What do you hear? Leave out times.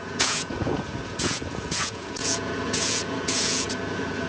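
Pneumatic gravity-feed paint spray gun spraying in many short hissing bursts as the trigger is pulled and released.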